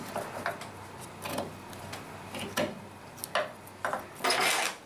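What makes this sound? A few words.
hand saw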